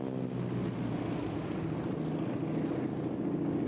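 North American T-6 Texan's Pratt & Whitney R-1340 radial engine and propeller droning steadily as the aircraft flies overhead.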